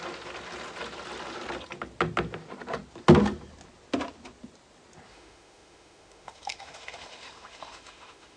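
Antifreeze, with rinsed-out liquid latex, poured from a plastic measuring cup into a plastic gallon jug: a steady splashing pour for about two and a half seconds. Then a few plastic knocks and one loud thunk about three seconds in as the containers are handled and set down, and a fainter pour into the measuring cup near the end.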